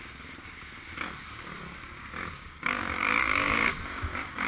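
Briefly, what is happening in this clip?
KTM 250 enduro dirt bike's engine being ridden hard off-road, revving up and backing off over and over. Scattered low knocks and thumps come in among the engine.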